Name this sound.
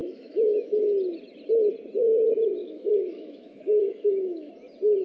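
birds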